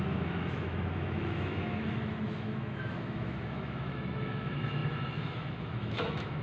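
Diesel injection-pump test bench running steadily, turning a Bosch VE distributor pump, with a low mechanical hum. A single sharp click comes about six seconds in.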